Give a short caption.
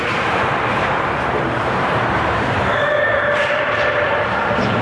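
Ice hockey game sound in an indoor rink: a steady, echoing wash of noise from skating and play on the ice and the spectators.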